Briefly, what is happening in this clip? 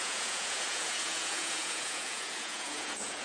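Heavy tropical downpour, a dense steady hiss of rain hitting the road and vegetation. Under it, truck engines and tyres on the wet road are faintly heard as trucks pass.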